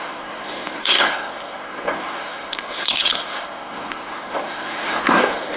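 Three sharp mechanical clacks, about two seconds apart, each with a brief rattle after it, over a low steady background hum.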